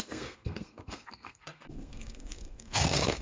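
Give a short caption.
Close-miked eating sounds.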